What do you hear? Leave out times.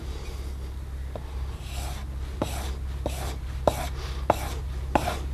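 The iron of a Stanley Bedrock No. 608 plane is honed by hand on a sharpening block, slid back and forth in a steady rhythm.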